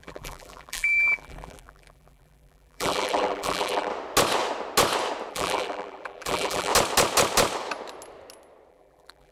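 A shot timer beeps once. Under two seconds later a Rost Martin RM1C 9mm pistol fires a measured string of about six shots, roughly two-thirds of a second apart. A quick string of about six more follows, with splits of about a fifth of a second, and each shot has a trailing echo.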